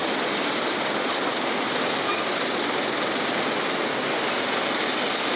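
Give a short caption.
Diesel engine of a 2WD tractor running steadily while it works a front-end grabber loader, an even mechanical noise that holds at one level throughout.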